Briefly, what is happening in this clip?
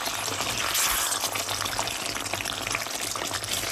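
Jackfruit curry simmering in a clay pot, a steady liquid bubbling and sizzling.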